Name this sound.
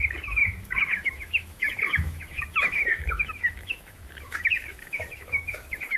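chicks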